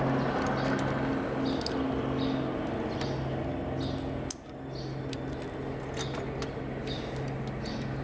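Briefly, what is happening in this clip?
Small metallic clicks and taps as bolts, washers and spacers are handled and fitted into a light-aircraft wheel and brake assembly, over a steady machine hum.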